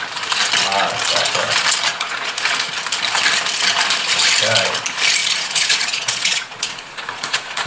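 Dry pasta pouring out of a plastic packet into a pot: a dense, continuous rattling clatter of many small pieces.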